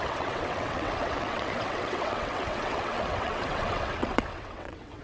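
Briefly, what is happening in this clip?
A shallow, rocky creek flowing and babbling over stones.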